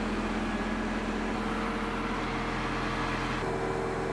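Engine of a truck-mounted crane running with a steady hum while it lifts a suspended load. The tone shifts slightly about three and a half seconds in.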